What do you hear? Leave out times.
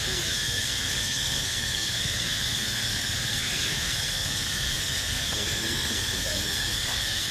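Steady insect chorus: a constant high chirring held at a few even pitches, over a low rumble.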